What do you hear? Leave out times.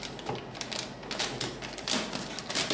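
Clear plastic bag around a boxed network device crinkling and crackling as it is handled and pulled at, in irregular clicks and rustles.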